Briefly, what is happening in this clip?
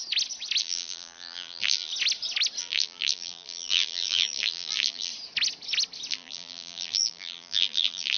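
Bar-winged prinias (ciblek) calling noisily: rapid runs of sharp, high chirps, one after another, broken by fast rattling trills, as in a ciblek lure call.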